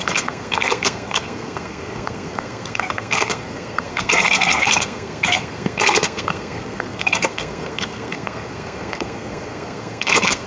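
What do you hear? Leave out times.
White domestic cat giving many short mews and chirps in irregular runs.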